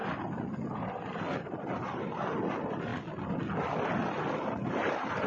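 Wind buffeting the microphone and road noise from a moving motorbike, a loud rushing that swells and dips.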